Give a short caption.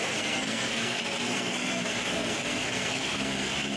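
Off-road jeep engines revving and labouring in deep mud while one jeep tows another out on a strap.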